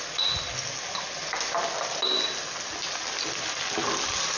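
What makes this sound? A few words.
frying food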